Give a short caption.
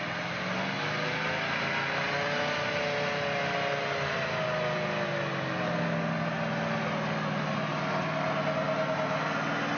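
GAZ-66 army truck engine pulling through snow.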